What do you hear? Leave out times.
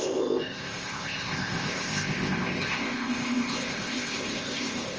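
Amtrak Capitol Corridor passenger train at a grade crossing: its diesel locomotive sounds a short horn blast.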